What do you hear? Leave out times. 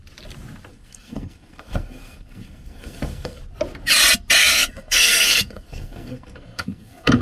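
Intermittent handling noise of hands and tools working on a furnace's plastic condensate drain pipes: scattered clicks, rubs and knocks.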